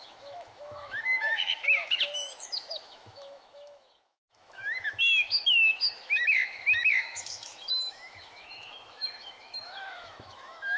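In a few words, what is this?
bird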